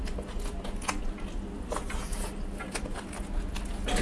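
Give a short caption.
Mouth sounds of someone eating rice by hand: chewing, lip smacks and finger licking, a stream of short wet clicks. A steady low hum runs underneath.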